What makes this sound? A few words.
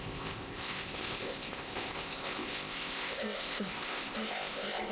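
bag rustling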